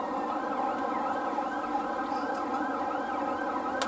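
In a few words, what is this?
siren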